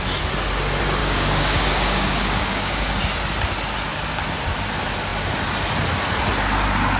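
A motor vehicle's engine running close by, a steady low hum over road noise.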